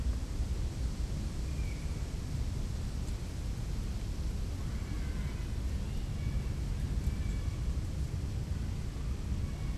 Berlin Wall of Sound, rudow border birch grove 080909
Berlin, Germany